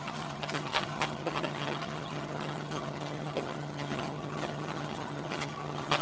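Mini excavator's diesel engine running steadily under load, with repeated sharp cracks and clatter of splintering wood and falling debris from a house being torn down, the loudest cracks about half a second in and again near the end.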